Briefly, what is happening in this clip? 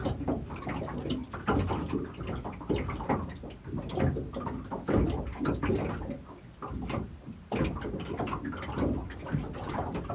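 Small waves lapping and slapping against the hull of a small aluminium boat, in uneven soft knocks and splashes.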